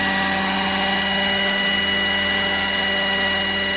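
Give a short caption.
Scale RC helicopter running with its rotors at speed: a steady whine of several held tones from the rotor head and drive.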